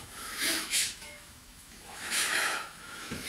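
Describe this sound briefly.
A man breathing hard from exertion.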